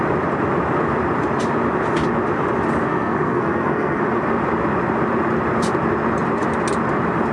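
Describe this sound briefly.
Steady cabin drone of a Canadair CRJ700 regional jet: its rear-mounted General Electric CF34 engines hum under the rush of air past the fuselage.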